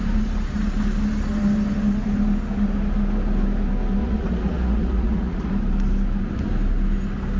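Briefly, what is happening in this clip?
Road traffic on the seafront road: a steady low rumble of passing vehicles.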